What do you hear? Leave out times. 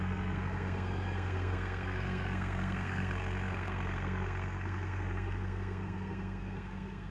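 Challenger farm tractor's diesel engine running as the tractor pulls away and drives up a gravel track.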